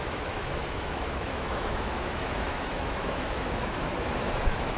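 Steady, even rushing outdoor noise with no voices, and one faint knock about four and a half seconds in.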